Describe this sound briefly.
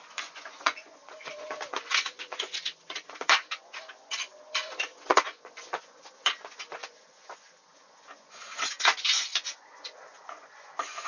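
Workshop handling noise: scattered knocks and clicks of 2x4 boards and steel gate corner brackets being moved and set on a table saw top.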